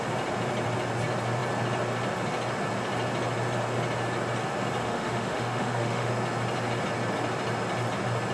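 Geminis GE 1200-5-3G heavy-duty engine lathe running with its 4-jaw chuck turning slowly: a steady hum and whir from the 50 HP electric main drive and headstock. A brief click near the end.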